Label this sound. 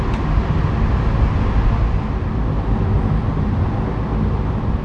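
motor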